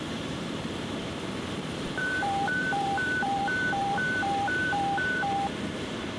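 Fire-dispatch radio alert tone: short beeps alternating between a high and a low pitch, about four a second for three and a half seconds, starting about one and a half seconds in. The tone signals that a dispatch call is about to follow. Under it is a steady rushing background.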